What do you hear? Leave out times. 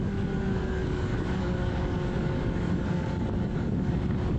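Kawasaki ZX-10R inline-four running through an Austin Racing aftermarket exhaust under way.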